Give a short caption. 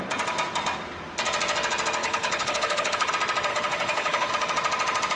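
Hydraulic breaker on a Caterpillar 420E backhoe loader hammering into street pavement in rapid, even blows.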